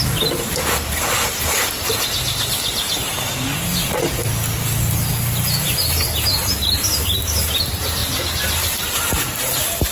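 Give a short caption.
Birds chirping in repeated quick runs of high notes that come and go several times over a steady outdoor background.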